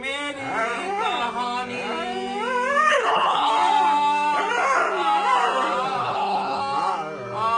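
A dog howling along to a harmonium, its howls gliding up and down in pitch over the harmonium's steady sustained notes, with a man singing alongside.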